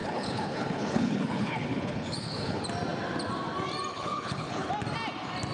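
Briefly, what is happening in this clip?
Basketball game in a gym: a basketball bouncing on the hardwood floor and sneakers squeaking as players run, over a steady hum of spectators' voices and shouts in a large echoing hall.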